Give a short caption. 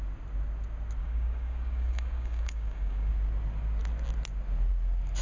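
A low rumble with scattered sharp clicks.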